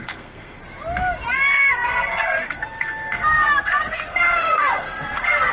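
A single sharp crack of a softball bat hitting the ball, then from about a second in many voices shouting and cheering at once.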